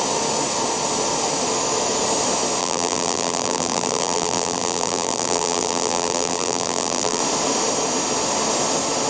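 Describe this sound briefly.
Homemade 3D-printed gas turbine (model jet engine) running steadily at constant speed: a loud, even rush of exhaust with high turbine whines held at one pitch.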